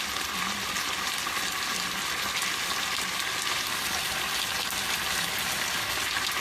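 Pasta in an artichoke and cream-cheese sauce sizzling in a frying pan: a steady hiss with scattered small crackles.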